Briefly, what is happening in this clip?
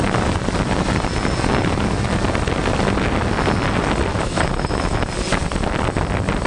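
DJI Phantom quadcopter's electric motors and propellers running steadily in flight, heard from the GoPro mounted on the drone: a dense whirring noise with a heavy low rumble and a faint high whine that shifts slightly in pitch.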